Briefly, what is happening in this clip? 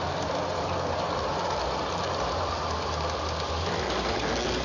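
G-scale model trains rolling along garden railway track.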